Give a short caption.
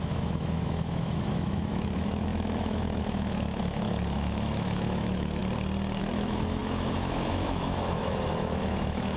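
Racing go-kart's small engine running hard through laps.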